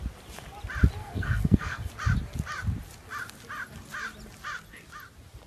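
A bird calling over and over in a quick series of short, alike calls, about two a second, starting about half a second in. Low thumps of wind or handling on the phone's microphone lie underneath.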